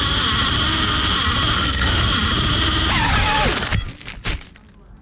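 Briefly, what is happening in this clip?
FPV quadcopter's brushless motors spinning up hard to a loud, steady high whine while the drone lies grounded in leaf litter.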